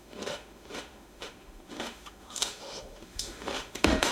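Raw cucumber being bitten and chewed close to the microphone, crisp crunches about twice a second. A louder knock comes near the end.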